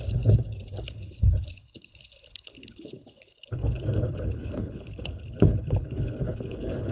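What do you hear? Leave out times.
Water sloshing and rumbling around an underwater camera as it is moved through shallow water, in irregular low surges with short lulls, over a faint steady high hiss.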